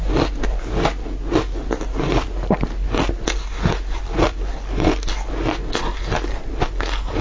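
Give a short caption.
Frozen shaved ice being bitten and chewed: a dense, continuous run of crisp crunches and crackles.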